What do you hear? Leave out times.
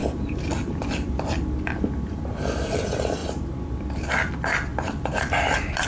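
Close-up eating sounds: chewing and slurping food from a black stone bowl held to the mouth, with chopsticks clicking against the bowl in irregular short taps.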